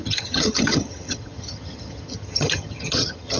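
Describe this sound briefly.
Hard plastic toy figures clicking and knocking against each other as hands rummage through a cardboard box of toys and handle a plastic robot toy: light, irregular clacks with a few sharper knocks.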